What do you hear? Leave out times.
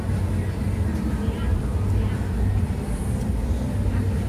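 Busy street ambience: a steady low rumble with faint voices in the background.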